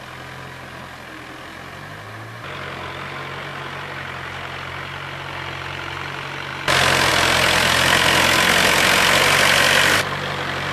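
Tractor engine running steadily at low revs. About seven seconds in, a much louder, noisier stretch covers it for about three seconds, then the engine carries on alone.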